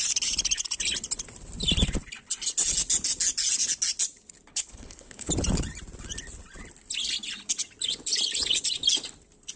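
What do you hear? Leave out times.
A flock of budgerigars chattering and chirping continuously, with wings flapping as birds fly about.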